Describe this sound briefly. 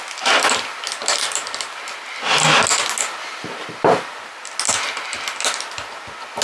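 Small metal sailboat-winch parts clicking and clinking against each other as they are handled and fitted onto the winch's splined center stem. Light clicks.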